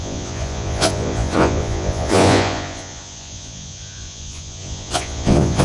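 5.56 mm rifle cartridges being pressed one at a time into a clear plastic rifle magazine, giving a series of sharp clicks. One louder sharp crack with a short echoing tail about two seconds in.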